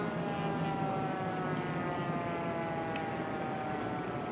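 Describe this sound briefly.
Fire engine siren wailing.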